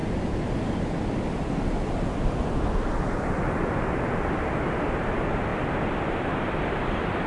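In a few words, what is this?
ocean surf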